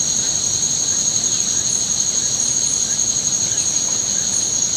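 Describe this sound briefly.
Insects trilling steadily in two high, unbroken tones.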